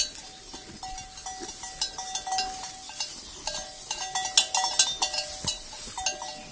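A cattle bell on a bullock's neck clinking lightly and unevenly as the animal feeds on grass, each stroke a clear ringing note that dies away, with small ticks between.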